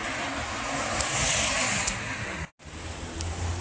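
A steady outdoor rushing noise with a low rumble, broken by a sudden brief dropout a little under three seconds in.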